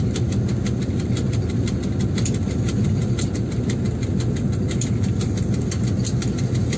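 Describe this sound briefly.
Cab sound of a 2M62U diesel locomotive: its two-stroke V12 diesel engine running steadily at low power while the locomotive rolls slowly, with scattered light clicks and rattles over it.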